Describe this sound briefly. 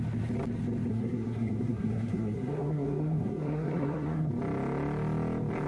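200cc motorcycle engine running through a Pro Liner MP1 aftermarket exhaust.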